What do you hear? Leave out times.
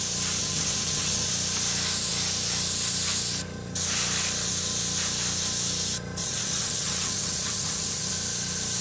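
Gravity-feed airbrush spraying thinned paint.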